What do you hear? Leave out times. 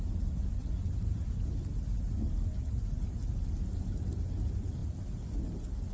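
Thunderstorm.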